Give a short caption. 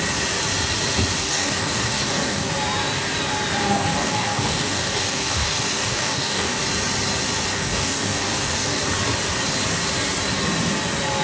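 Hand-pressure long-belt sander running steadily, its sanding belt grinding over a curved wooden chair part pressed against it by the sliding pressure pad.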